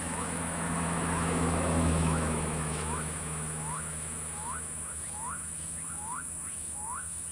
Paz de Ariporo, Casanare, Colombia - AL lado de la carretera
Varios Grillos y sapos al lado de una carretera.
4 June